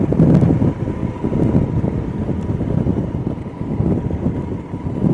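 Wind buffeting the microphone of a 2021 Royal Enfield Himalayan ridden at about 70 mph on the highway, its 411 cc single-cylinder engine running underneath. A faint steady tone runs through the rumble.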